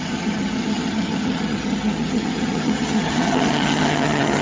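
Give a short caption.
Off-road 4x4 vehicle's engine running steadily.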